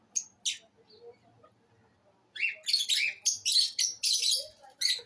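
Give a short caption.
Lovebirds giving sharp, high-pitched chirping calls in bursts.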